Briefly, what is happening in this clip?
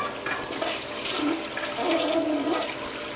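Toilet flushing.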